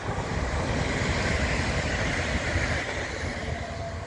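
Stadler FLIRT electric multiple unit passing close at speed: a rushing hiss over a heavy low rumble of wheels on rail, swelling to its loudest about one to two seconds in, then easing as it moves away.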